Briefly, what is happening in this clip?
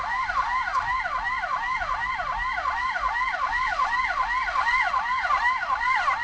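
Ambulance siren sounding a fast yelp without a break.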